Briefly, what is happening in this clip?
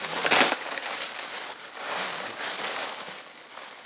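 Packing material being pulled apart and handled, rustling and crackling unevenly.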